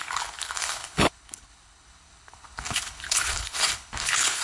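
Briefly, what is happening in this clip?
Hands kneading and squeezing a large mass of slime mixed with foam beads.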